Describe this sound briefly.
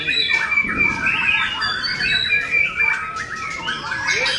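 Several caged white-rumped shamas singing at once: dense, overlapping rapid chirps and whistled phrases without a break.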